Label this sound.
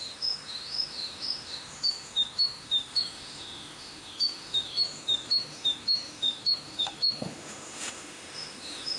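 bird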